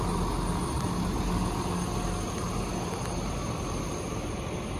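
2013 Hino 268's six-cylinder turbo diesel idling steadily, a low even hum with no change in speed.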